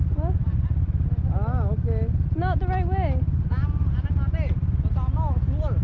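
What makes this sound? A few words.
motorbike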